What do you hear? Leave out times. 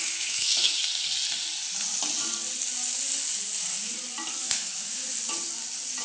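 Sliced onions, dried red chillies and curry leaves sizzling in hot oil in a clay kadai, stirred with a metal ladle that scrapes the pot now and then.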